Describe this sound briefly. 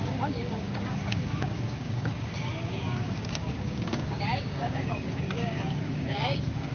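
Street ambience: several people talking at once over a steady low rumble, with a few light clicks.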